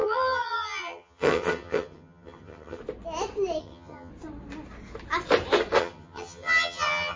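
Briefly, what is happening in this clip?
Young children's voices.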